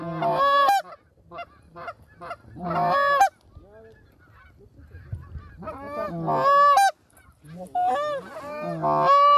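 Canada goose honks and clucks in four loud strings of rapid calls, with fainter calls in between.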